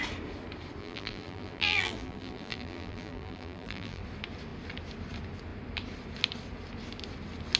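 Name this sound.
cat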